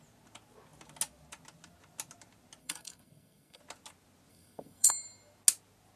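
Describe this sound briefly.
Scattered light clicks and metallic taps at irregular spacing as a hand tool works at the needle plate of a Singer portable sewing machine.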